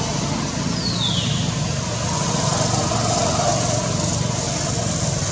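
Steady low engine rumble, with one short high-pitched squeak falling in pitch about a second in.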